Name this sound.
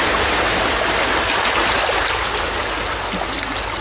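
fabric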